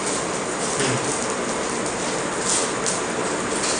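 Open fire burning in a brick homam fire pit, a steady crackling hiss with a slightly louder flare about three seconds in.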